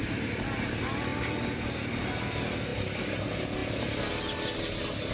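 Several ATV engines idling, a steady low running with no clear revving.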